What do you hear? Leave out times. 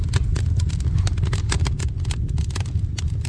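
Wood fire crackling in an earthen fireplace, with frequent sharp, irregular pops over a low rumble.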